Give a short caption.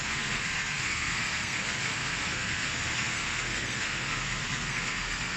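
Steady background hiss with a faint low hum.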